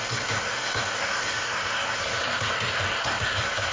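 Typing on a computer keyboard: a run of faint, irregularly spaced key clicks as a user name and password are entered.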